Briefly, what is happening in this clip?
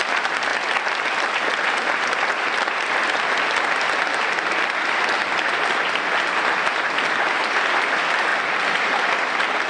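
Sustained applause from a large audience filling a hall, a dense, steady clapping that keeps up without a break.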